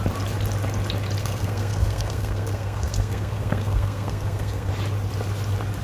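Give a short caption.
Batter-coated chicken pieces deep-frying in hot oil in an iron karahi: a steady sizzle full of small crackles as more pieces are dropped in. A low steady hum runs underneath.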